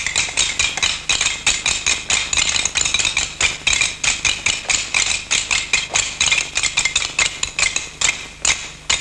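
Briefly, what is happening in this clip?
Castanets clicking in a fast, uneven rhythm, several players together.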